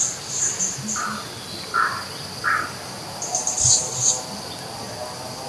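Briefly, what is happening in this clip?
Insects, crickets or cicadas, drone on one steady high note.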